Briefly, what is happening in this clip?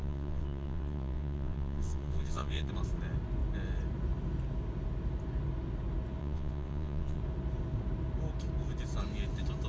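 Car cabin road noise while driving.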